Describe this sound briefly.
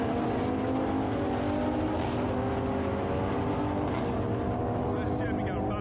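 Drag race car engines, a modified Toyota Supra among them, running at the starting line: idling with repeated revs.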